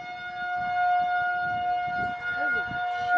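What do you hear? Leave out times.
Federal Signal 2001-130 rotating outdoor warning siren starting up.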